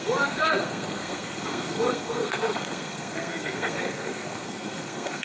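A cricket bat striking the ball: one sharp crack about two and a half seconds in.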